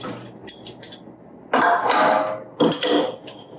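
Metallic clinks and scraping of an adjustable wrench working the brass fittings at a pump's pressure-gauge port, with a few light clicks and then two louder, longer scrapes about one and a half and two and a half seconds in.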